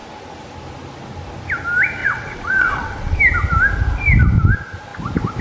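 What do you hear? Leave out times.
Black-throated laughingthrush singing.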